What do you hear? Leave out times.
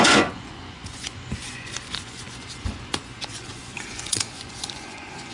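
Trading cards and foil booster packs being handled on a table.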